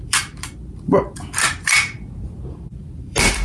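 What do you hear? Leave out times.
CO2-powered SIG pellet pistol being test-fired: a run of short sharp cracks and clicks.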